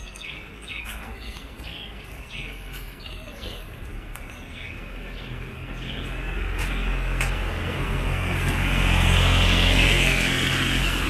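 Birds chirping in short calls, then a car passing on the wet road, its engine and tyre hiss swelling to a peak about nine seconds in and easing off. A single sharp click near the end.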